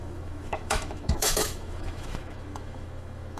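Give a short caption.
Clinks and clacks of a Crock-Pot slow cooker's glass lid being set and settled on the pot.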